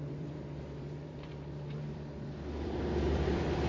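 Catamaran's diesel engine running steadily as a low hum while motor-sailing with no wind. About two and a half seconds in, a louder low rushing sound builds over it.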